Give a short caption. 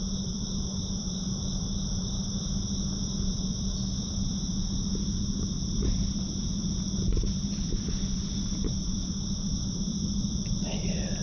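Steady high-pitched chorus of crickets and other night insects in the woods at dusk, over a low steady hum.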